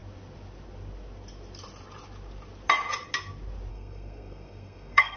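Kitchenware clinking: a sharp clink with a short ring about two and a half seconds in, a lighter one just after, and another near the end.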